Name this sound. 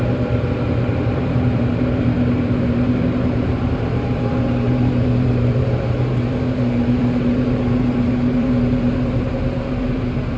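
truck engine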